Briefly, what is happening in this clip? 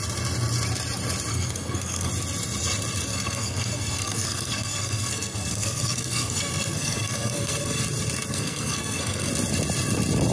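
Stick (shielded metal arc) welding: the electrode arc crackling and sizzling steadily on heavy steel, with a steady low hum underneath.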